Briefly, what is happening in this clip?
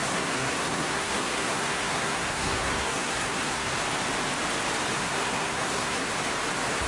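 Steady hiss of rain, even and unchanging throughout, with no aircraft engine standing out.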